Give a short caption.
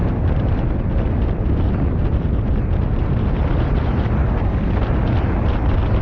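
Heavy, steady wind rumble on the microphone of a moving Honda PCX 125 scooter, mixed with the noise of the ride.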